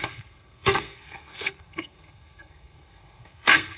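A hollow plastic toy bat whacking the wooden pole of a batting tee: three sharp knocks, two a little under a second apart, then a strong one near the end that leaves the pole leaning over.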